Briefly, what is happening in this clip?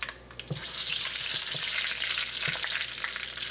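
Cumin seeds frying in hot oil in a wok, stirred with a wooden spatula.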